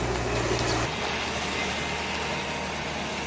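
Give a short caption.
Bobcat T650 compact track loader's diesel engine running steadily while it moves logs with its grapple.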